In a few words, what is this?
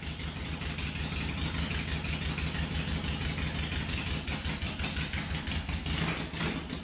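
motorcycle engine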